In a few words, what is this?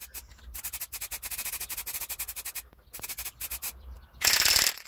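spray can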